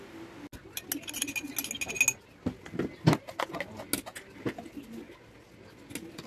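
Kitchen handling sounds: a run of small clattering clicks, then a few sharp knocks as chopped vegetables are tipped from a plastic bowl into an enamel pot, followed by scattered light taps.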